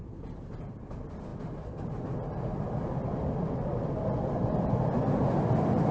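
Train running along the track, heard from inside a carriage: a steady rumble that grows louder toward the end.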